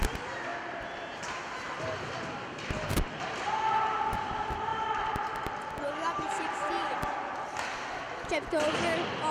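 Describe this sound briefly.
Ice hockey game sound: sharp cracks of sticks and the puck, with knocks against the boards scattered throughout, over echoing shouts from players and spectators.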